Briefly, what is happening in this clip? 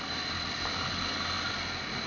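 Motorcycle engine running while riding through traffic, its pitch rising and falling a few times as the bike speeds up and slows, over a steady hum of road and tyre noise.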